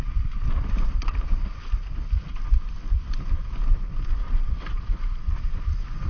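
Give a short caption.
Mountain bike being ridden along a dirt singletrack: wind buffeting the camera microphone, tyre noise and frequent small clicks and rattles from the bike, over a steady high hum.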